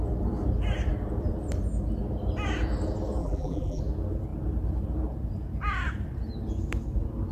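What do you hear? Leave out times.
Steady low drone of a jet airliner descending overhead.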